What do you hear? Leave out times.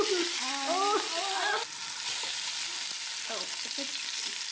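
Salmon fillets sizzling in hot oil in a nonstick frying pan: a steady, even hiss as they are turned with a spatula. Now and then short pitched sounds that rise and fall come through over the sizzle.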